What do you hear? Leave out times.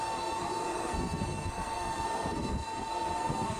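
A moving vehicle carrying the camera: a steady high whine over a low, uneven rumble of road and wind noise.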